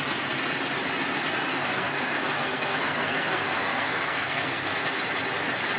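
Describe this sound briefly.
Triang or Lima model trains running on the layout: a steady whirr and rattle of small electric motors and wheels on the track.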